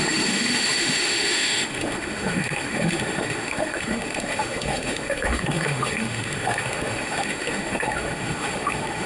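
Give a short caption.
Scuba diver breathing through a regulator underwater.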